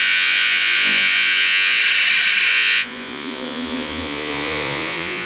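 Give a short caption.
Two-post hydraulic car lift lowering a car.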